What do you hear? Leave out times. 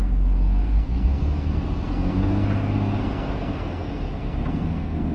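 Mack Granite dump truck with a pup trailer driving off.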